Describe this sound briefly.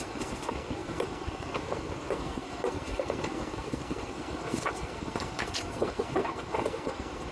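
Small clicks and knocks, about a dozen at uneven intervals, as an amplifier board and a Bluetooth module panel are handled and fitted into a wooden speaker box with a screwdriver. A steady rushing noise runs underneath.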